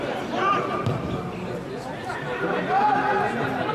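Men's voices calling out across a largely empty football stadium, with a single sharp thud of a football being kicked about half a second in.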